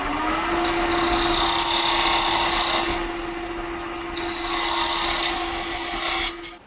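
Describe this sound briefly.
Wood lathe running with a steady motor whine, while a narrow parting tool cuts a lanyard groove into a spinning cocobolo duck-call blank.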